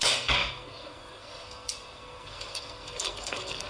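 PSE Perform X target compound bow being shot: a sharp crack as the string is released, then a duller thump about a third of a second later. Faint clicks and handling noise follow.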